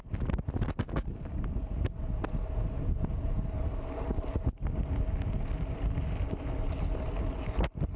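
Wind buffeting the microphone while a mountain bike rolls fast over a rough dirt road, with frequent knocks and rattles from the bike and tyres on the bumpy surface.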